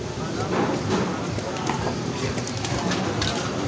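Busy market-street ambience: background chatter of passers-by with scattered footsteps and small clicks over a low steady hum.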